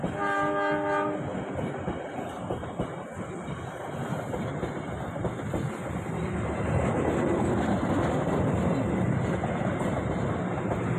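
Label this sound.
passenger train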